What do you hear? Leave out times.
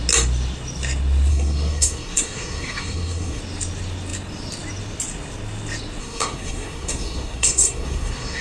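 Metal forks clicking and scraping against a plate as cooked chicken is pulled apart into shreds, in irregular sharp clinks.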